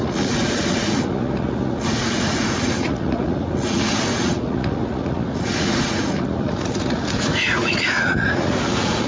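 Breath blown through a drinking straw in about five faint puffs, each about a second long, air hissing out onto wet acrylic paint to push it into petals. Near the end, a short squeaky sound and a single knock.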